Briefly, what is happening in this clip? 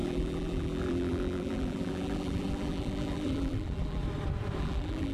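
Dirt bike engine running on the move with heavy low wind rumble on the microphone.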